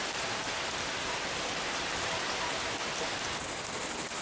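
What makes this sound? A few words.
hiss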